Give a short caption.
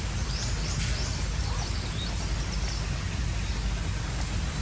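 Outdoor ambience: a steady low rumble with faint rustles and clicks.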